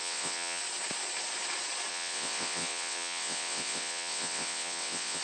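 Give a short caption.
Star SR20 sliding-head CNC lathe running as it turns a brass banjo fitting: a steady hiss with scattered light ticks.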